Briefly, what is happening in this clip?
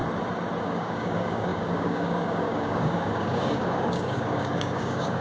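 Steady low hum over an even hiss of background noise.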